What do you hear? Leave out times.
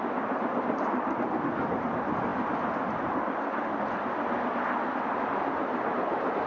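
LMS Princess Royal class 4-6-2 steam locomotive No. 6201 Princess Elizabeth working hard uphill, its four-cylinder exhaust a continuous fast beat.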